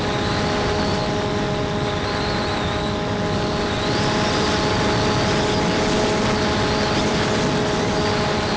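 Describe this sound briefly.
Electric motor and propeller of an FPV HammerHead flying wing whining at a steady pitch under constant throttle, over heavy wind rush on the onboard camera.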